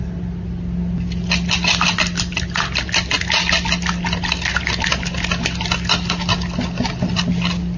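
Wire whisk beating chocolate cake batter in a glass bowl: rapid, rhythmic clicking and swishing as the wires strike the bowl, several strokes a second. It starts about a second in and stops just before the end.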